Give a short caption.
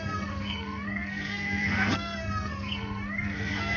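Street cats caterwauling in a territorial standoff.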